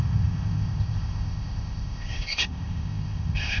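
Two short bursts of bird calls, one about two seconds in and one just before the end, over a steady low outdoor hum.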